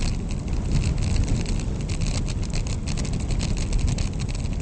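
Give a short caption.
Wind rushing over a bike-mounted action camera's microphone and tyres rolling on rough, gravelly asphalt during a fast downhill ride, with many small clicks and rattles from the bike and camera mount over the bumps.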